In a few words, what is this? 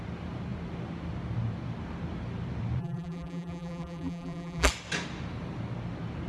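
air rifle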